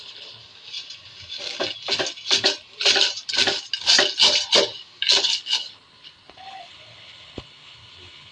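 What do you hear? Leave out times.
Dry broken spaghetti pouring into a stainless steel pot, in several spells of crisp pattering and clattering on the metal.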